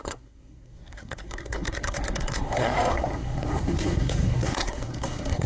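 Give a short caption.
Paintball markers firing, single shots and quick bursts of sharp pops.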